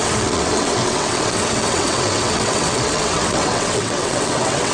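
A Metabo SBE 561 drill drives a Suhner flexible shaft, and a pink mounted abrasive point at its tip grinds a weld seam on stainless steel tube. The motor and the stone on the steel make a steady, unbroken running and grinding noise.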